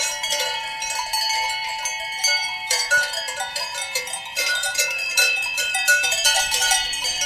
Valdidentro SO, Italia - cow bells